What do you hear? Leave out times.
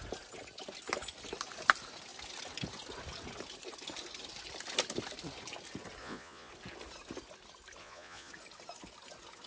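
A small mountain stream trickling over rocks.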